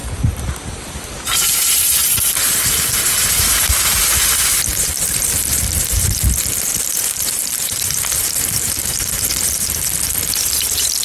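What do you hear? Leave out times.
Ground-meat hamburger patty frying in a black frying pan over a wood fire: a steady sizzle with fine crackling and spitting.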